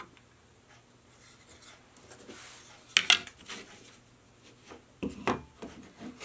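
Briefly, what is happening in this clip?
Hand plane shaving a thin walnut panel on a planing board, in several spells of strokes.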